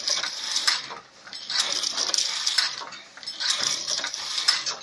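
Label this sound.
wire mesh machine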